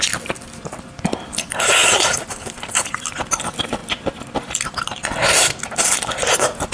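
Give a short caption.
Close-miked eating of raw soy-marinated shrimp: shells cracked and peeled by gloved hands, with biting, sucking and chewing.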